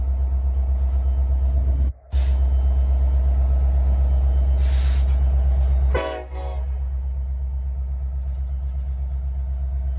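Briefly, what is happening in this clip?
Diesel locomotives of CN freight train 450, led by CN 8925, passing close at departure: a loud, steady low engine rumble, with the train horn sounding.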